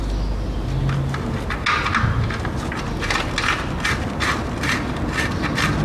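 Oil drain plug being screwed back into a Daewoo Matiz's engine oil pan. From about two seconds in there is a run of short, light clicks, a few a second.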